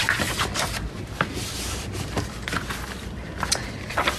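Sheets of paper being handled, rustling and shifting, with a few sharp light clicks and taps, the sharpest just after the start.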